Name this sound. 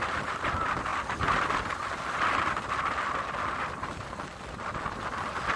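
waves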